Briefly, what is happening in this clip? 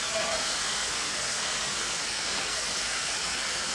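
A1X Terrier 0-6-0 steam tank engine hissing steadily with escaping steam.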